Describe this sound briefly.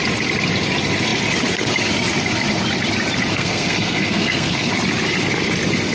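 Water trickling and running steadily over stones in a small stream.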